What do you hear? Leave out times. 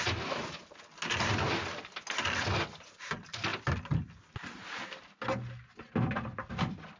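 Soil mix for a rammed-earth wall tipped from a plastic bucket into wooden formwork: irregular rushes of pouring and scraping earth, broken by thunks of the bucket and boots against the wooden form.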